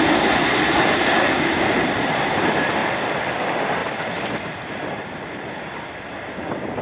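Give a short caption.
Boeing 747-400 freighter climbing out after takeoff.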